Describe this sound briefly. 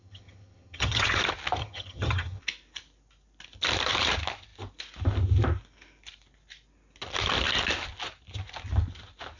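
A deck of oracle cards being shuffled by hand.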